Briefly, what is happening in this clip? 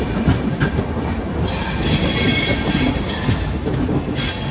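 Passenger train rolling slowly out of a station, heard from an open coach door: a steady rumble and rattle of wheels on track.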